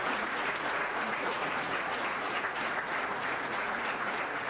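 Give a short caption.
An audience applauding steadily, a dense clapping from many hands.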